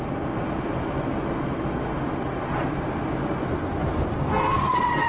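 Steady road and engine noise heard from inside a moving car, growing slightly louder toward the end. About four and a half seconds in, a high, sustained tone starts and slides slightly down in pitch.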